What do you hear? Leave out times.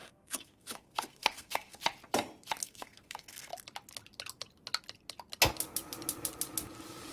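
A kitchen knife chopping vegetables on a cutting board in quick, irregular strokes.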